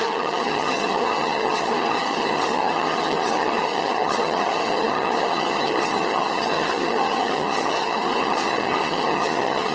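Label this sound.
gas engine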